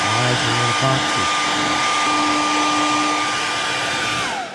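A handheld hot-air dryer blowing on a freshly airbrushed fishing lure to dry the paint, its fan running steadily with a whine, then winding down and stopping near the end.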